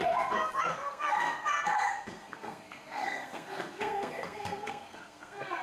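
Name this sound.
children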